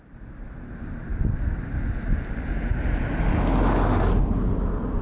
Sound effects > Vehicles
Outdoor recording of a passing car on Malminkaari Road in Helsinki. Captured with a OnePlus 8 Pro using the built‑in microphone.